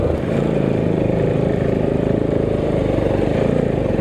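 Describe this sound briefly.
Motorcycle engine running under light throttle while the bike is ridden over a rough, stony dirt track, its pitch rising and falling as the throttle changes.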